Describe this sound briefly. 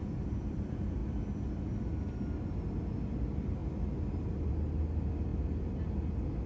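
Airbus A321 airliner in flight on its way in to land: a steady, loud rumble of engines and rushing air, with a faint constant hum through it.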